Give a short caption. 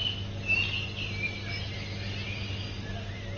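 Small songbirds chirping and calling in a forest, many short quick notes, faint over a steady low hum.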